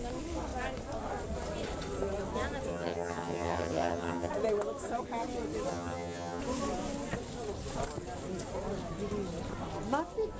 carmel-market, tel-aviv/yafo - carmel-market
a walk starting at Shafar 10, where a Cafè named שפר is, heading to the market, going right hand till the end at Magen David Square. Takes about 9 minutes.